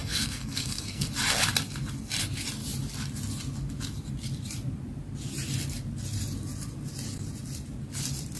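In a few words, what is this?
paper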